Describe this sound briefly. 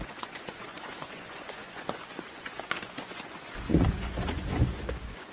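Steady rain hiss.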